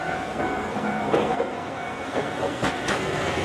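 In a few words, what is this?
crossing bell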